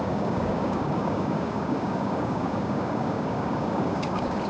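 Shallow, rocky mountain stream running over rocks: a steady, even rush of water, with a few faint clicks near the end.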